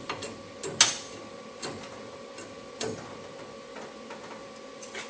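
Scattered light metal clicks and ticks, with one sharper click about half a second in, as a porta-power hydraulic ram pushes a sheet-metal inner fender panel into place. A steady hum lies underneath.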